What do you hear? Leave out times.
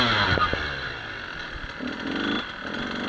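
Off-road motorcycle engine heard from on board, running at low speed with several quick throttle blips that rise and fall in pitch.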